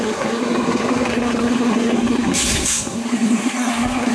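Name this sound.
bus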